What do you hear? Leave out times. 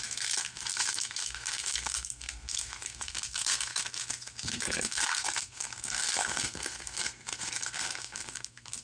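Foil wrapper of a football trading-card pack crinkling and tearing as it is ripped open by hand and the cards are pulled out.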